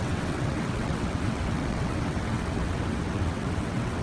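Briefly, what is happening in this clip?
Sogi Falls, a very wide waterfall spilling over dark boulders, and the white-water rapids below it: water rushing steadily.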